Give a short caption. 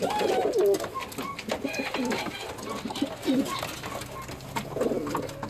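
Feather-footed domestic pigeons cooing in a loft, several rising-and-falling coos overlapping and repeating, with scattered light clicks.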